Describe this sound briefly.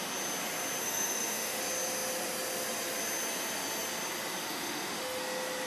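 Hoover Power Scrub Deluxe FH50150 carpet washer running as it is pushed over carpet: a steady motor rush with a thin whine on top.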